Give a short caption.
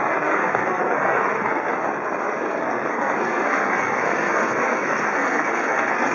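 Steady rushing noise of wind and water from a boat under way, unchanging in level.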